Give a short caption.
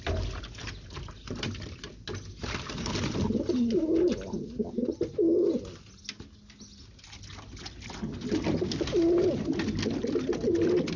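A flock of domestic pigeons cooing, many coos overlapping one after another, with scattered clicks and knocks.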